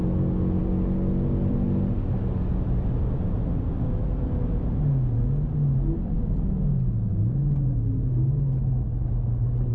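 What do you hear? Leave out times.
Saab 9-3 Aero's turbocharged four-cylinder engine heard from inside the cabin, driven hard on track.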